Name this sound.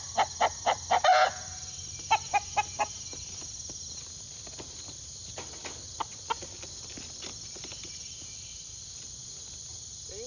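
rooster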